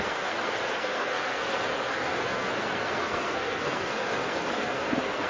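Steady rushing of flowing river water.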